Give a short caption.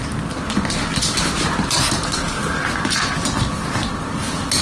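A border terrier tugging on a rope toy, its claws making faint, irregular clicks and taps on a laminate floor as it shifts and pulls.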